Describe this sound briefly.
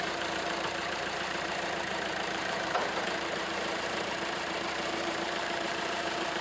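Farm tractor engine idling steadily.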